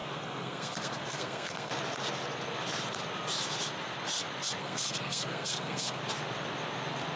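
Handling noise from a phone or camera being adjusted by hand: a scatter of sharp clicks and taps, then a run of short hissy scrapes about three seconds in. Under it runs a steady outdoor background noise.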